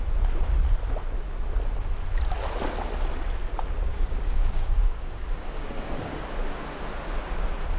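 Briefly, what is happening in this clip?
Sea waves washing against shoreline rocks, swelling in several surges, over a steady low rumble of wind on the microphone.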